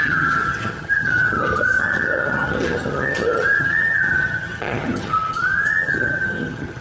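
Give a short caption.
A person whistling a tune, short rising and falling phrases, with a few light knocks of parts being handled.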